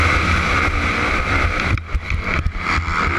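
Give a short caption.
Dirt bike engine running hard in a motocross race, its pitch rising and falling as the throttle opens and closes.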